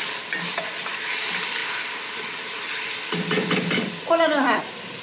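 Thin lemon slices, garlic and wild garlic sizzling in oil in a pot, a steady frying hiss with a few light knocks.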